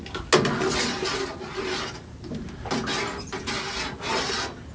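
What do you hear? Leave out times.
A long spoon scraping and knocking against the inside of a stainless-steel brew kettle as thick malt extract syrup is stirred into the hot wort: an irregular rasping with a few sharp clicks.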